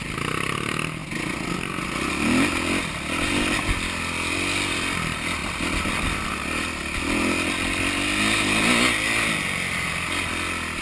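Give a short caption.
Yamaha YZ250F's four-stroke single-cylinder engine revving up and down again and again while ridden over a rough trail, with clatter from the bike.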